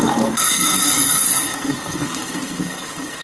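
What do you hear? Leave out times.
Scuba diver breathing through a regulator underwater. Hissing inhalations alternate with bubbling exhalations, about three intakes and two exhales.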